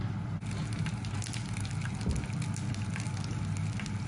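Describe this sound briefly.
Sesame-crusted fish steaks sizzling and crackling in a ridged grill pan.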